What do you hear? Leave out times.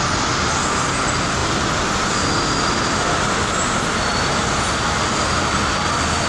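Steady roar of heavy, slow-moving city traffic.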